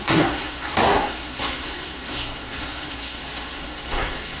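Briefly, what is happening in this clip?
Fried rice and egg sizzling in a skillet while a silicone spatula stirs and scrapes through it, with scattered clicks and a few sharp knocks.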